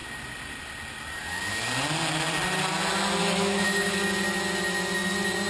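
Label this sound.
drone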